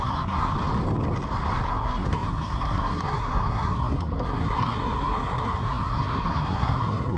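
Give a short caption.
Wind buffeting an action camera's microphone during a ski run down a groomed piste, mixed with the steady hiss and scrape of skis on hard snow.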